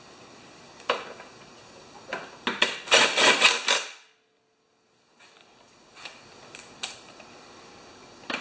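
Cordless power driver running a bolt into a lawn mower's plastic engine cover: a loud rattling burst about three seconds in that stops abruptly after about a second, with a few lighter clicks of the tool and socket on the bolt before and after.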